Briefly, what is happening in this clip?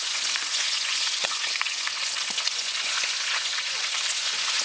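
Whole spice-coated chicken deep-frying in hot oil in a karahi: a dense, steady sizzle and crackle.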